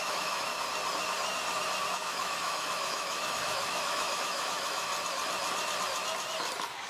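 Porter-Cable 20V cordless drill running steadily under load as it bores into a wooden beam, a constant motor whine. The motor stops about six and a half seconds in, followed by a few quiet handling knocks.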